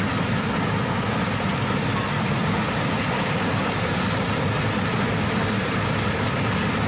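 Kubota DC-95 rice combine harvester running steadily close by as it cuts and threshes rice: a loud, even diesel engine and machinery noise.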